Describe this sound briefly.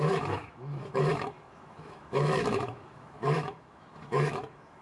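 Male lion roaring.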